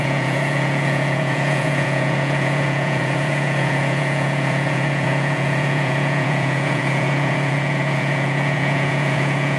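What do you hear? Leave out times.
Airport crash tender's engine running steadily under pump load while its roof monitor sprays foam: one constant low drone with an even hiss over it, unchanging throughout.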